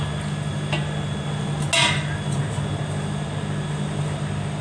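A single sharp clink of kitchenware, a pot or dish struck once about two seconds in and ringing briefly, over a steady low hum.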